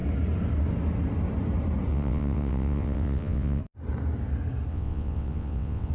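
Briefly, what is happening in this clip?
Steady low rumble inside a car cabin: the car's engine running with the heater blowing on full.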